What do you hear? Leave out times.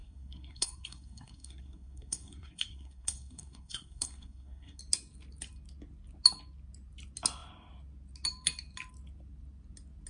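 Close, wet chewing and mouth clicks of someone eating noodles in soup, with metal chopsticks clinking against a glass bowl several times.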